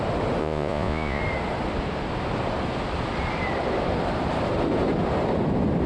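Ocean waves breaking and washing over a rocky shore, with wind buffeting the microphone. The surf swells louder near the end. Two faint short high calls sound over it, about a second in and again a couple of seconds later.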